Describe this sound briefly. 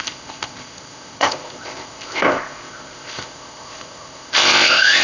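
Handheld power drill running in short bursts.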